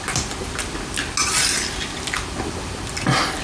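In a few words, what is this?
fork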